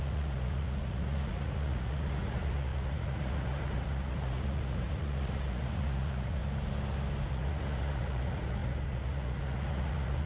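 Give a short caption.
Small propeller aircraft's engine running steadily and loudly, a constant low hum with even noise above it and no change in pitch.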